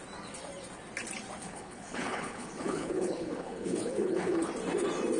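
Domestic pigeons cooing in their cages: low, pulsing coos that start about one and a half seconds in and grow louder.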